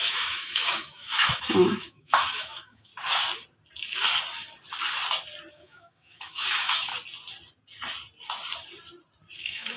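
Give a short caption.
Sugar tipped from a small glass bowl into a steel bowl.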